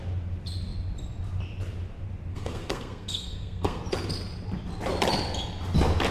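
Squash rally: the ball cracking off rackets and walls in a string of sharp knocks starting about two and a half seconds in, with short high squeaks of court shoes on the wooden floor, over a steady low hum.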